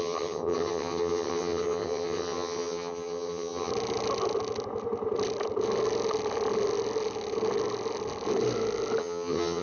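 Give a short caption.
ATV engine running steadily under way.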